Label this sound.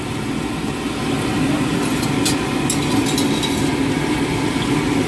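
traffic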